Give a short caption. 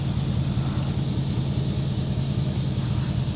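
Steady hiss of air escaping from a punctured tyre as a plug is worked into the hole, over the low, steady hum of an engine idling.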